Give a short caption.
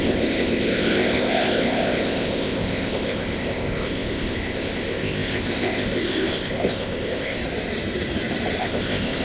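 Freight cars of a CSX mixed manifest train rolling past at speed: a steady, loud rumble and rattle of steel wheels on the rails.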